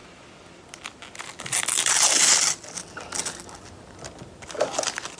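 An NBA sticker pack's wrapper being torn open by hand. A loud rip comes about one and a half seconds in, followed by shorter crinkles as the wrapper is pulled apart.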